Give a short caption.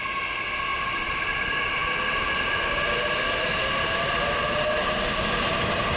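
Nishitetsu 9000 series electric train pulling away from the platform. Its SiC-hybrid IGBT-VVVF inverter and traction motors whine in several tones that rise slowly as it accelerates, while the wheel and running noise grows louder.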